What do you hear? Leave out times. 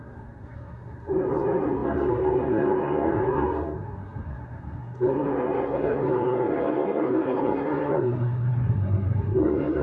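GE ES44AC diesel locomotives sound their air horn in the grade-crossing pattern, long, long, short, long, over a low engine rumble; the last blast drops in pitch as the locomotives pass. A steady rumble and clatter of auto-rack cars rolling by on the rails follows.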